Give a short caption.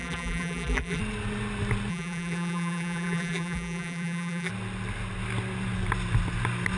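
Arctic Cat snowmobile engine running under way, heard from the rider's seat with rushing wind and track noise.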